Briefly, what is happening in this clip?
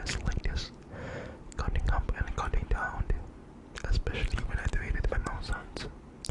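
Dice clicking and rattling against each other close to the microphone, in about five bursts of rapid clicks separated by short pauses.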